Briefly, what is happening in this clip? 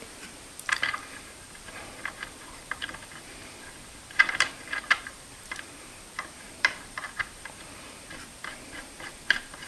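Scattered light metallic clicks and taps as a blade and its arbor bolt are fitted back onto a Milwaukee circular saw by hand.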